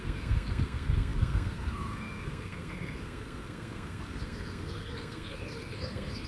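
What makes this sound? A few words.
songbird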